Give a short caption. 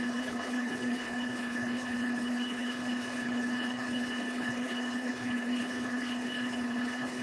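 Electric kitchen blender blending a liquid ice-pop mixture with pineapple flavour powder: after a couple of knocks.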